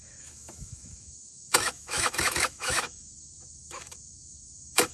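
A quick run of short mechanical clattering knocks and scrapes from handling a Honda Spree scooter, then a single sharp click about five seconds in. Crickets chirr steadily throughout.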